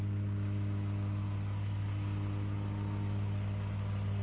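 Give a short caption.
Engine of a piece of earthmoving equipment running steadily at one constant speed, a deep even hum that never changes pitch.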